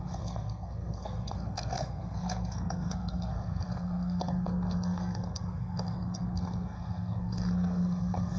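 Footsteps crunching through dry leaf litter and twigs, with irregular crackles and snaps.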